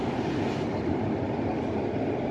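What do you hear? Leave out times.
A passenger train hauled by an EP08 electric locomotive runs into an underground station platform, its carriages rolling past with a steady running noise.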